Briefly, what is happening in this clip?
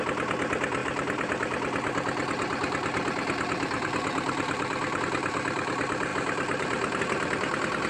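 Small inboard engine of a plastic-drum boat running under way with a rapid, even chug.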